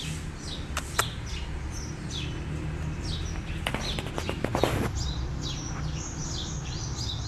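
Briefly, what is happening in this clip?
Small birds chirping steadily, many short quick calls overlapping, over a low steady background noise.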